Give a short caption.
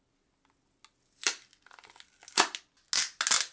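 Plastic packaging being handled and unwrapped.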